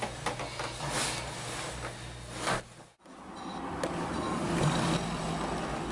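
Ninebot One S2 electric unicycle's hub motor whirring and its tyre rolling on a rug as the wheel rocks back and forth, with scattered clicks. There is a single sharp knock about two and a half seconds in.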